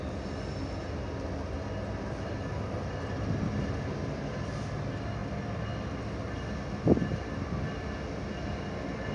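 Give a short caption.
Diesel locomotives of a freight train, an EMD SD70ACe leading with a GE ES45AC and ES40DC behind, rumbling steadily as the train approaches slowly.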